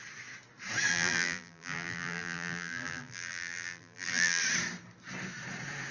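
Lego NXT 2.0 robot's servo motors and plastic gears whirring as it drives and turns in stop-and-go steps, with two louder whirring bursts about half a second in and about four seconds in.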